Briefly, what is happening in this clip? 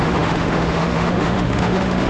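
Group C Ford Falcon's V8 racing engine under hard load, very loud, its pitch rising and falling several times through gear changes and lifts, over heavy wind and road noise at the front bumper.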